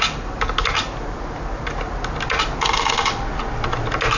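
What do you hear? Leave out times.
Typing on a freshly assembled Tex Yoda II mechanical keyboard with Cherry MX switches, testing that the build works: irregular runs of keystroke clicks with short pauses between them.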